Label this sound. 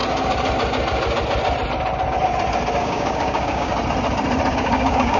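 tractor engine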